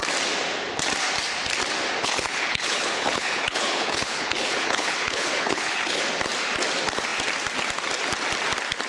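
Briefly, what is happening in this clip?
Audience applauding.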